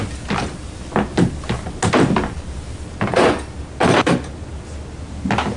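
Someone moving about a kitchen handling things: a string of irregular soft knocks, clicks and clunks, the loudest about three and a half seconds in.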